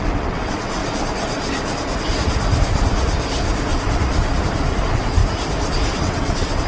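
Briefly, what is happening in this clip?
Yellow coloured pencil rubbing back and forth on drawing paper, a steady scratchy sound of light shading as an area is filled in with colour.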